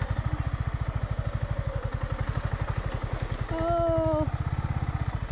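Motorcycle engine running steadily under way, a fast even low pulsing of its exhaust beats.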